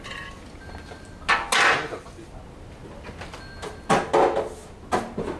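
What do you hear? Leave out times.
A few scattered knocks and clunks from a microwave oven being handled and its door worked.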